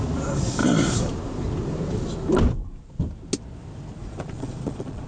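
A car door slamming shut with one heavy thud about two and a half seconds in, after which the street noise drops away as the cabin is closed. A short rush of noise comes about a second in, and a small click follows the thud.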